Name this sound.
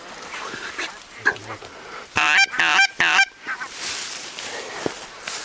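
goose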